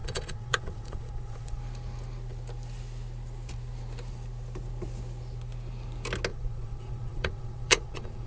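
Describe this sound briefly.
Hand tools and wires being worked in an RV's 12-volt circuit breaker box: scattered sharp clicks and small metal taps.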